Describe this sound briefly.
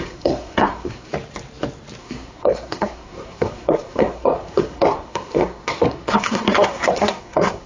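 Wooden spatula scraping and knocking against a stainless-steel mixing bowl as it stirs a thick chili-pepper seasoning paste.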